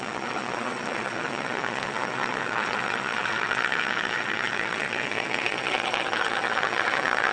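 Steady mechanical engine noise that grows a little louder toward the end, heard through an old film soundtrack.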